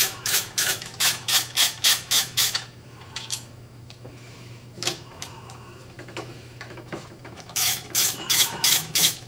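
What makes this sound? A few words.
ratchet wrench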